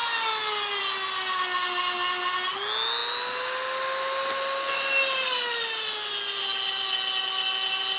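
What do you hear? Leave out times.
EzzDoo rotary tool spinning a diamond grinding bit against a chainsaw chain's cutter tooth, with a steady high motor whine. The pitch drops as the bit is pressed into the tooth and the motor loads down.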